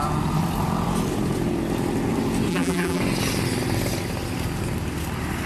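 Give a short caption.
Outdoor noise of a large walking crowd of pilgrims: shuffling footsteps and faint distant voices, slowly fading.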